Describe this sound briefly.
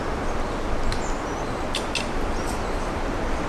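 Outdoor forest ambience: a steady rushing hiss.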